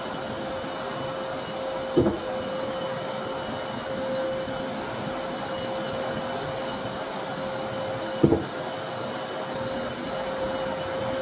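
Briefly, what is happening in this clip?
Long-reach drywall sander and its Festool dust extractor running steadily with a whine, sanding a ceiling, with an occasional knock.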